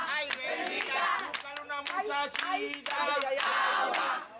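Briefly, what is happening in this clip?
A group of people clapping a steady rhythm by hand while several voices sing together.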